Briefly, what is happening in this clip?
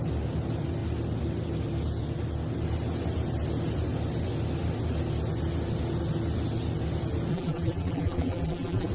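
Steady hiss of a paint spray gun's air laying down clear coat, over the even drone of paint-booth fans.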